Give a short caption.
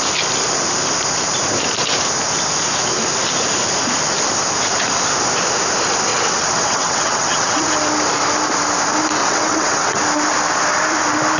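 Steady high-pitched chorus of insects, with a few faint ticks from a knife notching a green stick.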